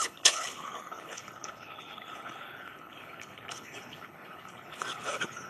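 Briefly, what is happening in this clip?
A pot of curry simmering with a steady bubbling hiss, while a metal spatula stirs it, scraping and clinking against the aluminium pot.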